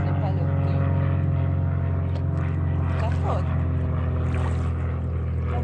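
A steady, unbroken low engine hum from a boat motor on the water, with a few faint gliding voice-like sounds over it.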